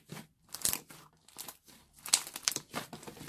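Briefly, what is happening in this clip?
Green fluffy slime with small beads mixed in, being kneaded, squeezed and pulled apart by hand.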